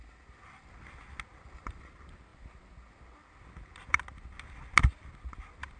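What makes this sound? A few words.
snowboard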